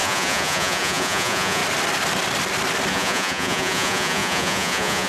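Loud, steady hubbub of a large crowd.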